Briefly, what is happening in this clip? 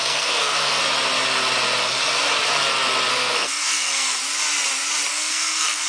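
Angle grinder with a sanding disc running at speed while a strip of bone is ground and shaped against it into a needle.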